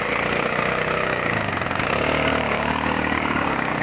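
Motorcycle engine pulling in first gear over a rough dirt track. The revs dip about halfway through and then rise again.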